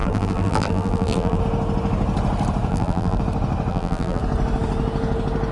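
Small boat engine running steadily at an even speed, with a few sharp knocks in the first second and a half.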